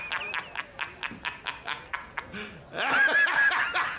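A man's hearty, cackling laugh: a rapid string of short 'ha' bursts, about five a second, broken about two and a half seconds in by a higher, drawn-out whoop before the bursts carry on.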